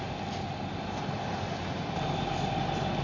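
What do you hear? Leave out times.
Sailboat's inboard engine running steadily while motoring: an even low hum with a steady higher tone above it.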